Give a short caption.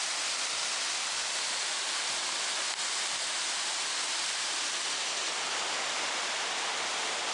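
Steady rushing of river water pouring over rocks below a footbridge.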